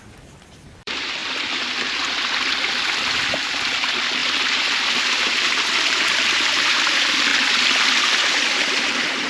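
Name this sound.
stream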